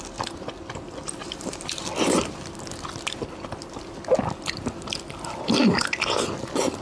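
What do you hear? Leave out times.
Close-miked eating sounds: biting into and chewing a large piece of glazed roast meat.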